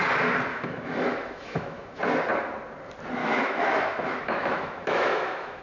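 Drawer side panels scraping and rubbing against a board as they are handled and fitted, with a few sharp knocks and clicks as the parts meet.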